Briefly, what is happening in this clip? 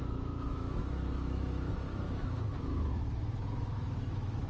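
Motorcycle engine running steadily under way, a constant low rumble with small rises and falls in engine speed.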